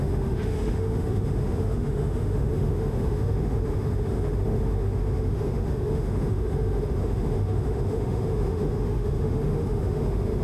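Steady, loud roar of an airliner's jet engines and airflow heard inside the passenger cabin in flight, deep and unchanging.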